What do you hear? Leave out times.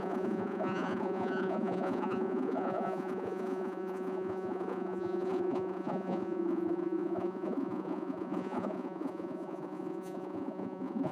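Onboard running sound of a JR Kyushu 103 series electric train, heard in motor car MoHa 102-1514: a steady rumble with scattered rail-joint clicks.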